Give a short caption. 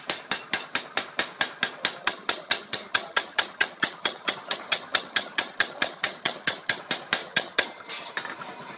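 Mechanical power hammer striking a steel trowel blade on its anvil in a fast, even rhythm of blows.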